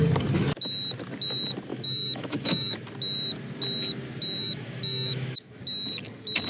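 A car's warning chime beeping steadily, short high beeps about twice a second, starting about half a second in. A few sharp clicks of plastic dash trim being handled.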